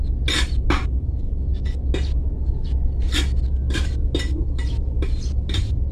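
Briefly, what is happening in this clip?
Potting soil being scraped and pressed into a terracotta pot with a small hand tool and fingers.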